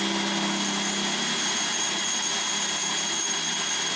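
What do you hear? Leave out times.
DeWalt cordless drill running steadily, drilling up through a 1/8-inch aluminum plate.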